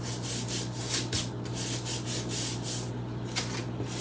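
Hand rubbing and smoothing glued paper down onto a cardstock card: a run of soft, quick paper-rubbing and rustling strokes.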